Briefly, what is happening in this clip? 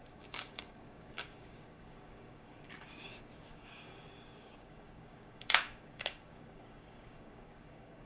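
Close-miked eating of king crab legs: chewing, with scattered sharp clicks and cracks as the crab leg shells are snapped open by hand.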